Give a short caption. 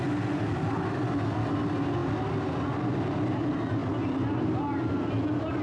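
A pack of dirt-track modified race cars running at speed, their engines loud and continuous.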